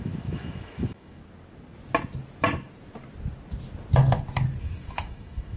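A large kitchen knife cutting a lemon in half on a plastic cutting board: sharp clicks and taps of the blade on the board. The loudest comes about two and a half seconds in, followed by a cluster of lighter taps a little later. Soft low knocks come before them at the start.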